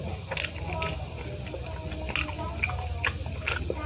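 Close-miked eating: chewing with wet mouth clicks and smacks, several sharp ones in the second half, over a low steady hum.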